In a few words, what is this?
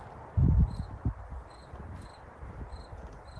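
cricket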